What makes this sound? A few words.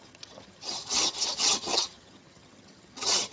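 hand saw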